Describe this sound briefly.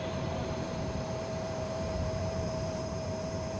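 Inside the cockpit of an Aero L-29 Delfin jet trainer in flight: the steady noise of its turbojet engine and rushing air.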